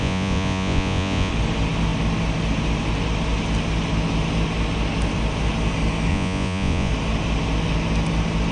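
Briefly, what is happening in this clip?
Steady machine hum with one constant low tone over an even hiss, unchanging throughout.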